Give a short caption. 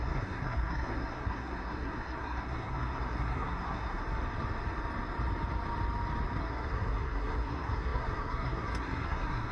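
Go-kart engine running at race pace, heard from the driver's seat.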